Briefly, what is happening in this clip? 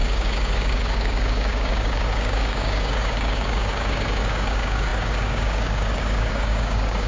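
Mercedes-Benz Actros 1848 tractor unit's 12.8-litre inline-six diesel idling steadily.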